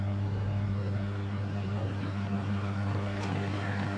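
A four-wheel-drive SUV driving past on a dirt road, its engine and road noise heard over a steady low hum.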